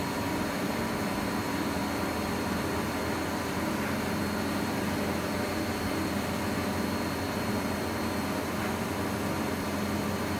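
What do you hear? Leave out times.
Daewoo Mynx 500 vertical machining centre.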